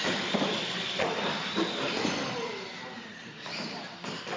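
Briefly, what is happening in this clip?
Two R/C monster trucks racing: their motors whine, rising and falling in pitch as they accelerate and let off, over the clatter and knocks of the trucks on the concrete and ramps.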